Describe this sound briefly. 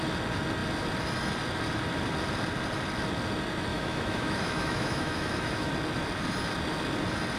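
Electric motor and propeller of an FPV Raptor model plane running at a steady cruise: a constant whine with several held tones over rushing wind, picked up by the camera on board the plane.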